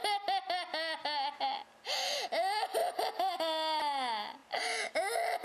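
Toddler laughing hysterically: quick high-pitched runs of 'ha-ha' bursts, then a long drawn-out laugh falling in pitch about three and a half seconds in, and more bursts near the end.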